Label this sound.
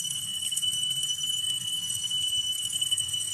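bell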